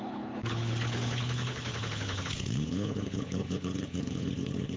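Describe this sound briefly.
Car engines revving and accelerating in several short clips joined by abrupt cuts, their pitch rising and falling with the throttle.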